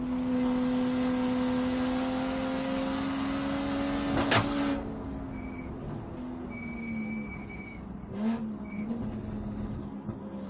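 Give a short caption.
Single-turbo BMW 3-series race car engine pulling hard on track.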